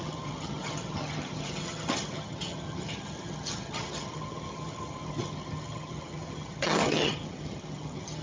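A steady low hum with a few faint clicks, then a loud double knock, two quick strokes, about six and a half seconds in.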